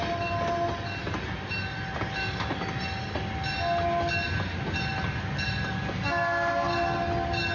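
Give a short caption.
Diesel locomotive approaching.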